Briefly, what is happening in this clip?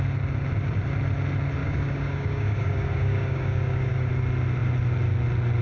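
Motorcycle engine running at a steady cruising speed, its pitch drifting gently up and down, over a constant rush of wind and road noise.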